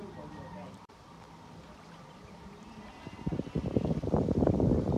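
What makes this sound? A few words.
ambience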